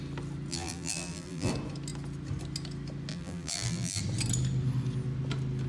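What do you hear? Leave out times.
Scattered metal clinks and knocks as the cylinder of an Arctic Cat 300 ATV engine is worked loose and lifted up off the piston.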